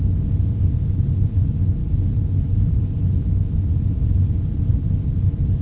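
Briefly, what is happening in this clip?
A steady low rumble with a few faint held tones over it, unchanging throughout, with no distinct events.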